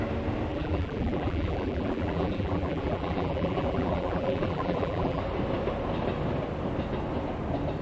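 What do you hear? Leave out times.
Seibu 4000 series electric train running past on the line, wheels clattering over the rail joints.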